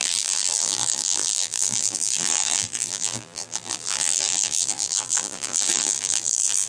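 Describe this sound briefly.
Foil wrapper of a Topps baseball card pack crinkling and tearing as it is opened close to the microphone.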